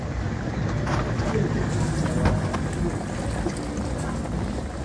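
Water pouring in a thin stream into a metal cooking pot onto chopped tomatoes, a steady splashing trickle.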